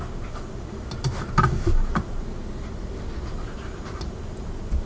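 A few faint, separate clicks from a computer mouse and keyboard being worked, over a low steady hum.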